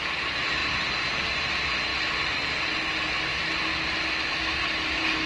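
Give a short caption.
HO-scale model GE diesel locomotives (Atlas U30C and U23B) with SoundTraxx Tsunami sound decoders, playing the GE prime mover's running sound through the models' small speakers along with the whir of their motors and gears as they creep forward.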